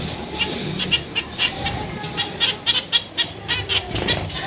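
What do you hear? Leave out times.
Zebra finches chirping.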